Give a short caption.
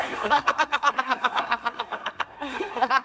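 Several people shouting, whooping and laughing during a sprint race, over a fast, even run of clicks or taps.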